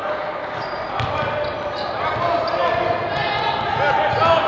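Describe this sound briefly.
Basketball practice in a gym hall: a basketball dribbling and bouncing on the hardwood court, under continuous overlapping voices of players and coaches calling out.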